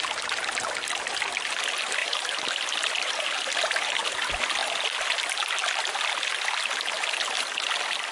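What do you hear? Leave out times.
Stream water running and trickling over rocks and pebbles, a steady rush.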